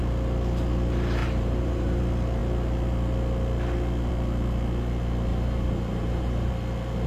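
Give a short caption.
Osaka Monorail train's electrical equipment and motors running with a steady hum, heard from inside the driver's cab, with a few sharp clicks.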